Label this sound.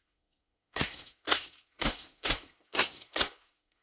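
BB gun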